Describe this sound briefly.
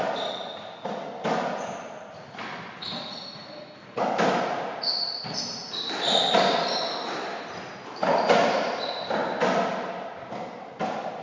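A softraquet rally: the ball is struck by racquets and smacks off the court walls again and again, each hit ringing on in the hall, with short squeaks of shoes on the court floor between the hits.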